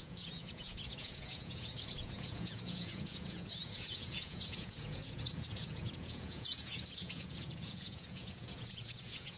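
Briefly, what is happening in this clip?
A dense, noisy chorus of many small songbirds, a mixed bird-lure recording. Fast, high-pitched chirps and twittering overlap without a break.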